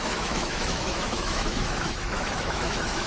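Large hailstones pelting down on a lawn and paving slabs in a heavy hailstorm: a dense, steady hiss of countless impacts.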